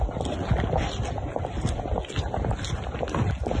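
Footsteps of a person walking at a steady pace, about two steps a second, with rustling from the hand-held phone.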